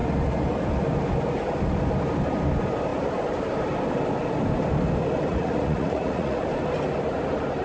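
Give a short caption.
Scania N94UD double-decker bus's 9-litre diesel engine running under way, heard inside the saloon as a steady low drone mixed with road and body noise.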